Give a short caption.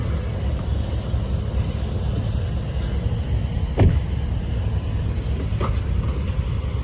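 A vehicle engine idling with a steady low rumble and a faint high whine.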